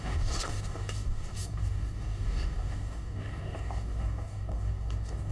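Gloves rustling on, then a wooden stick stirring and scraping epoxy in a plastic measuring cup: small scrapes and clicks, the sharpest about half a second in, over a low steady hum.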